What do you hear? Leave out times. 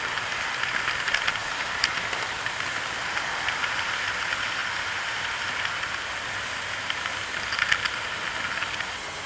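OO gauge model train running on track: a steady whirring rumble with irregular clicks as the wheels cross rail joints.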